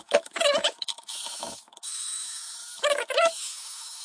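Cordless electric screwdriver backing screws out of a plastic e-bike battery case: about four short runs of a steady motor whine, with clicks and rattles between them as the bit is moved from screw to screw.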